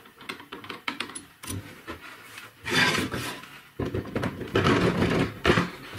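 Handling noise as the metal parts of a homemade angle-grinder router base are fitted together. Scattered light clicks and knocks come first, then from about two and a half seconds in longer stretches of scraping and sliding as the clamp body is fitted onto the steel guide posts.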